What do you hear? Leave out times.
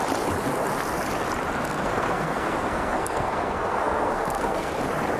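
Steady rushing noise of wind and ocean surf, with wind buffeting the microphone.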